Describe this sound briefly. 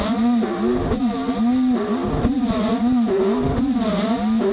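Beaver HDZero CNC router milling an aluminium plate: the axis drive motors whine in a pitch that keeps rising and falling as the machine speeds up, slows and reverses, over a steady high whine.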